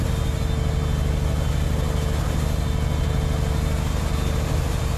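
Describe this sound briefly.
Shotcrete spraying rig running steadily as it sprays concrete: a constant low engine drone with a steady hiss above it.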